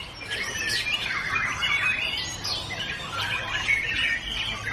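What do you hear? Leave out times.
Several white-rumped shamas singing at once: dense, overlapping whistles, trills and chatter.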